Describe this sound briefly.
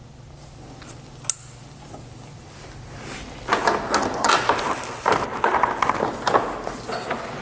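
A few small clicks and one sharp tick as a screw is driven in by hand with a screwdriver.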